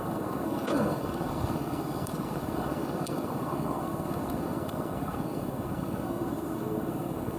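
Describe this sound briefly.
Ex-JR 107 series electric multiple unit moving slowly through the depot yard, a steady hum from its electrical equipment fading as it draws away.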